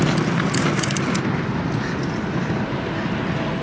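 The small wheels of a loaded pull cart rolling over pavement, a steady rolling noise with a few rattling clicks in the first second or so.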